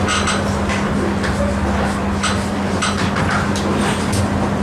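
Chalk on a blackboard while lines are drawn: a string of short taps and brief scratchy strokes, irregularly spaced, over a steady low electrical hum.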